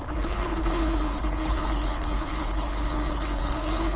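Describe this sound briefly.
E-Ride Pro SS electric dirt bike riding on a trail. Its motor whine holds a steady pitch.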